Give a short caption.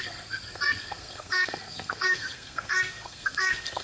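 A bird calling over and over in short, evenly spaced calls. They start slow.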